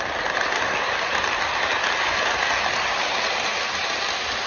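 Lionel Nickel Plate Special O-gauge toy steam train running on the track, its coal tender's built-in sound mechanism giving a steady mechanical noise, a noise that only comes on at moderate throttle and is lost when the train runs fast. The noise fades a little near the end as the train moves away.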